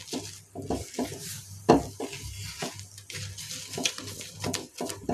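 Wooden spatula scraping and knocking against a nonstick pan as a thick milk-powder and coconut paste is stirred, in quick irregular strokes. The loudest knock comes about two seconds in.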